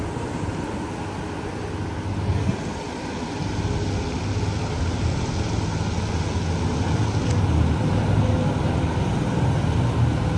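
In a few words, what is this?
boat engine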